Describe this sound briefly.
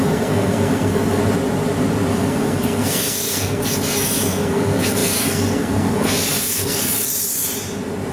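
Steam iron pressing a fabric seam.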